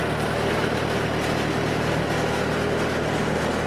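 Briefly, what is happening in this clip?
Bobcat S220 skid steer's diesel engine running steadily while the machine works on tracks in deep mud.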